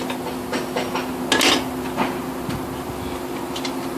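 Scattered metallic clicks and taps of hand tools on the engine's bottom end, with one sharp clank about one and a half seconds in and a softer one just after, over a steady low hum.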